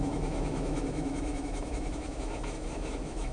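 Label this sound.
coloured pencil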